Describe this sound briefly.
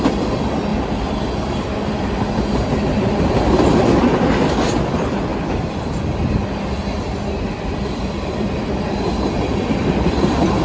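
Empty ethanol tank cars of a freight train rolling past at a steady speed, their wheels clacking over the rail joints in a continuous run.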